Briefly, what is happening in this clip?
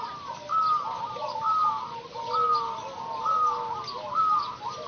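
Zebra dove (perkutut) singing.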